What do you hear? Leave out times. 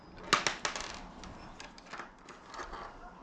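Scattered clinks, knocks and clatters of hand tools and metal parts being handled, with a few louder knocks spread through.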